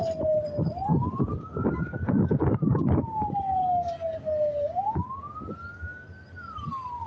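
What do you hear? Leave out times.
A vehicle siren wailing on a slow cycle: each wail rises quickly.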